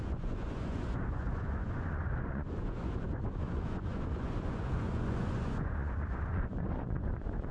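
Heavy wind buffeting on an action camera's microphone, mixed with the rush of water under a windsurf board sailing at speed. A higher hiss from spray comes and goes every second or two.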